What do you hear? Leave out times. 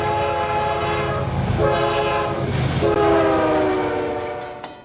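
Diesel freight locomotive air horns sounding several chord-like blasts, short and long, over the low rumble of the passing train.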